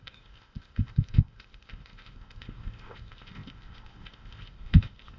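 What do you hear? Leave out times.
Underwater sound picked up by a diver's camera.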